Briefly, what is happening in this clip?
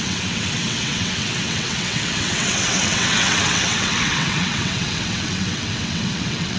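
Steady road noise inside a moving car on a wet, rainy street: tyre and rain hiss over a low engine hum.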